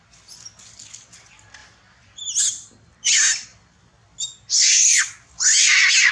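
Long-tailed macaques screaming. A few soft squeaks come first, then four loud, harsh shrieks in the second half, the last two the longest.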